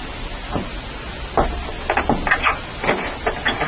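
Scattered light clicks and knocks, most of them bunched together about halfway through, from metal table clamps being handled and tightened on a knitting machine bed.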